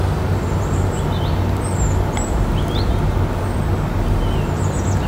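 Hot oil sizzling and bubbling steadily around black-eyed pea fritters deep-frying in a pan. Faint bird chirps come through a few times.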